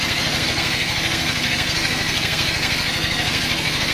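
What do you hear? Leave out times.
Band sawmill running steadily as its blade rips lengthwise through a pine log: a constant machine hum under a steady hiss of the saw in the wood.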